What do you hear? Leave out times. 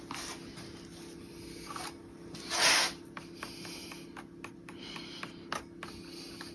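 A thin wooden stick scraping and dragging through epoxy resin against a plastic mold, in a few short strokes, over a steady low hum.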